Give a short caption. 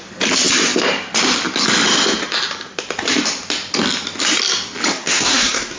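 Cowboy boots stomping on and grinding model toy trains: repeated thuds of the heel and sole with the cracking and crunching of plastic bodies breaking apart. It comes in bursts of quick impacts, with long stretches of steady crunching where the boot grinds the pieces.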